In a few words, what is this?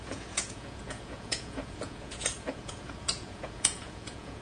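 chewing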